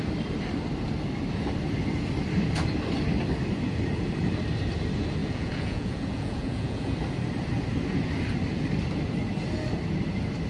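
Indian Railways passenger coaches rolling past close by: a steady rumble of wheels on rail, with an occasional sharp click.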